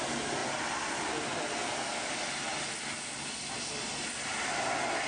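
Pressure washer wand spraying a high-pressure jet of water against the metal housing of a commercial kitchen exhaust fan: a loud, steady hiss of spray.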